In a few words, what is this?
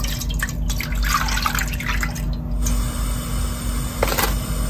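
liquid pouring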